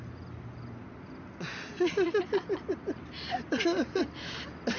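A woman laughing: a run of short, quick pitched bursts that starts about one and a half seconds in, over a steady low background hum.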